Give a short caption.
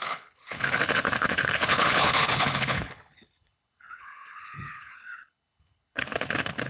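A homemade remote-controlled snow-plow robot at work. Its drive motors whine in short spurts, and its plow blade scrapes and crunches through snow on pavement in loud stretches that start and stop abruptly.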